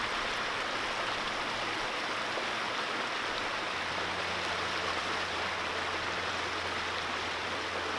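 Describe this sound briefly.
Mountain stream flowing, a steady even rushing of water with no breaks.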